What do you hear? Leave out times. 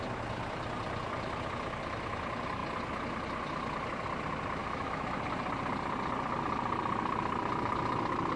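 Scania P410 tractor unit's diesel engine idling steadily.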